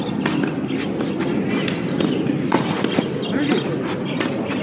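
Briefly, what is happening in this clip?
Tennis ball struck by a racket.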